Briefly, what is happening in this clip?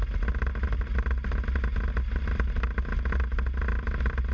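Motorcycle engine running at a steady pace on a gravel dirt track, a continuous even engine note over a heavy low rumble that does not rise or fall.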